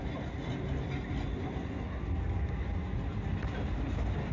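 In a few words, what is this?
tram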